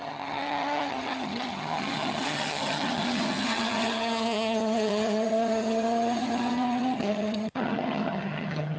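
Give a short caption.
Peugeot 207 S2000 rally cars' naturally aspirated 2.0-litre four-cylinder engines revving hard through a series of passes. The pitch climbs through each gear and drops at each shift.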